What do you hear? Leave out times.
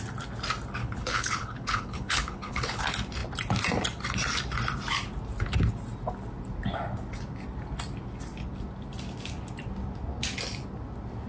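A person eating raw oysters: close chewing and mouth sounds, mixed with scattered sharp clicks and clacks as the rough oyster shells are handled.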